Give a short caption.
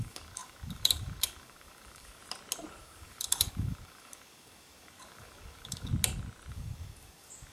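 A hand wrench tightens the nut on a stainless steel wedge anchor bolt set in concrete. It gives scattered metal clicks at irregular intervals, with soft low thumps in between.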